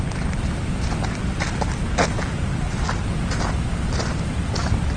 Trije ribniki, Maribor, Slovenia - corners for one minute
one minute for this corner: Trije ribniki